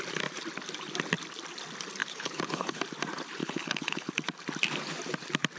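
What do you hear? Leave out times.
River current rushing and splashing around a wading angler.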